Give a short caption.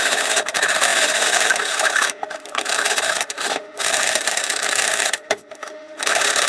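Bare hand-held hacksaw blade sawing through the lead terminal posts of a car battery.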